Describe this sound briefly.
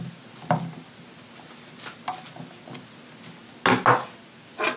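Irregular clicks, taps and light metallic knocks of a Conair curling iron and its small parts being handled during a spring replacement.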